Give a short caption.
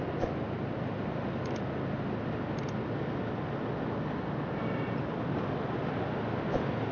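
Steady engine and road noise from riding a motorbike through city traffic.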